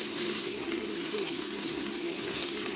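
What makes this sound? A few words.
outboard motor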